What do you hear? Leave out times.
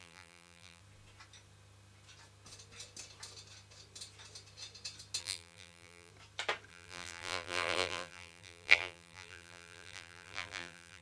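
Irregular light metallic clicks and clinks from a small tin-plate toy steam engine being handled.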